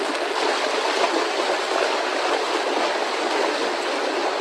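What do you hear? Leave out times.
Steady rushing and splashing of water as a herd of long-horned cattle wades through shallow water.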